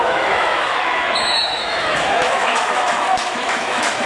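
Pitch-side sound of a football match: shouts from players and spectators over crowd noise, with the knock of a football being kicked.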